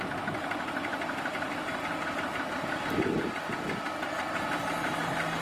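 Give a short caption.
Diesel engines running steadily: a Kubota DC-70 crawler combine harvester on its tracks.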